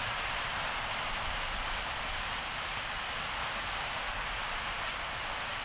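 Steady rain falling, an even hiss with a couple of faint ticks near the end.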